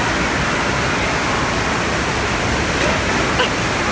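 Steady rushing noise of running water filling an indoor water-park pool hall, with a small splash about three and a half seconds in as a child falls off a floating pad into the pool.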